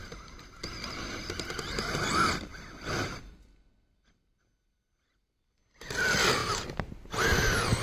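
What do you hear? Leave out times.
Electric motor and drivetrain of a radio-controlled crawler on snow tracks, whining in short bursts with pauses between them as it drives through snow.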